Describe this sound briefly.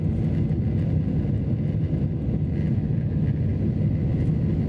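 Steady low rumble of a Boeing 747's jet engines and rushing air, heard inside the passenger cabin during the climb after takeoff, with a faint high whine held throughout.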